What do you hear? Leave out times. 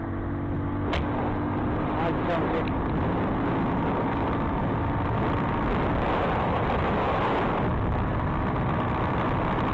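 Motorcycle engine running on the highway and accelerating.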